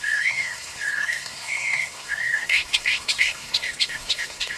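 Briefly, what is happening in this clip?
Sabiá thrushes singing.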